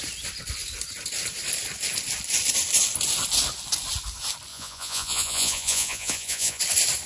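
A dog panting close by.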